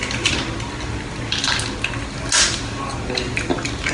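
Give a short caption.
Small clear plastic Shopkins packet crinkling and crackling in the fingers in short, scattered bursts as it is pulled and pinched in an effort to tear it open.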